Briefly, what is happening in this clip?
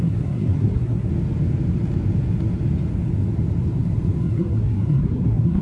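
Airliner cabin noise on approach with the flaps extended: a steady low rumble of the jet engines and airflow, with a faint steady whine above it.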